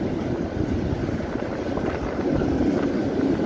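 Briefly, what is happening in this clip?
Freight train of tank wagons hauled by an electric locomotive passing close by.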